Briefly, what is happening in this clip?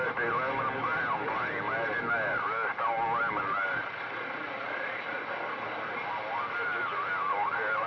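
Galaxy radio's speaker playing unintelligible voices of distant stations, with wavering, garbled pitch, over a steady hiss of static.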